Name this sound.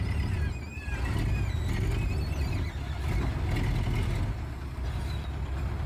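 dump truck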